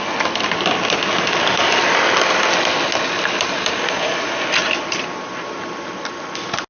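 Model train running along sectional track: the wheels click sharply over rail joints and points while the locomotive's running noise builds as it passes close, then eases off about four and a half seconds in.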